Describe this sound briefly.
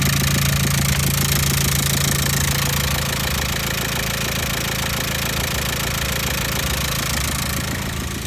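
VW Passat B5's 1.9 TDI (AVF) four-cylinder diesel engine idling steadily.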